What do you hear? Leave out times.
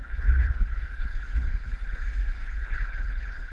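Wind buffeting the camera's microphone, mixed with Rossignol skis hissing over packed snow on a downhill run.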